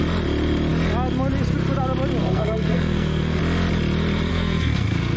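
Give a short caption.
Dirt bike engine running as the bike rides over a gravel track.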